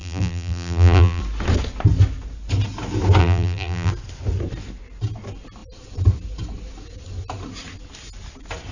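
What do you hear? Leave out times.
Towels being pulled by hand out of the drum of an Indesit front-loading washing machine after the wash: irregular fabric rustles and soft, muffled thumps.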